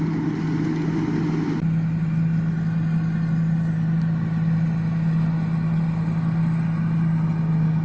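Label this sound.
combine harvester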